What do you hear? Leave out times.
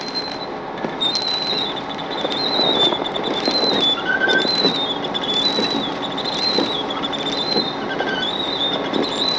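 Footsteps crunching through deep snow.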